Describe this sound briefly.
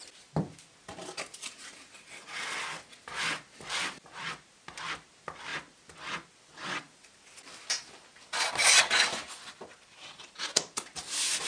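Hands spreading glue over wood veneer and rubbing a sheet of cherry veneer flat onto it.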